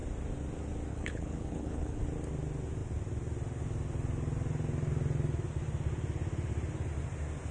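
A road vehicle's engine running and passing by, growing louder about three and a half to five and a half seconds in and then easing off, with a brief high chirp about a second in.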